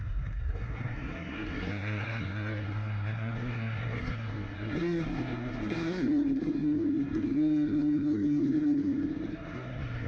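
Dirt bike engine riding through long grass: running at lower revs at first, then revving up about five seconds in and held at a steady higher pitch, louder, before easing off near the end.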